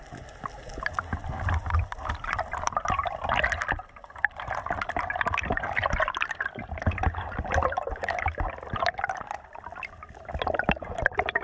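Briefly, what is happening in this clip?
Water heard through an underwater camera.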